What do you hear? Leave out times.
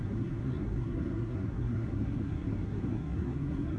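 Steady cabin noise inside a Boeing 737-800 in flight: the CFM56-7B engines and the airflow make an even, low rumble with faint steady tones above it.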